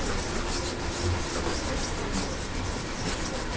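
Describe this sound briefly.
Rotary table being turned slowly by hand: faint scratchy rubbing and light ticking from the handwheel and worm drive, over a low steady hum.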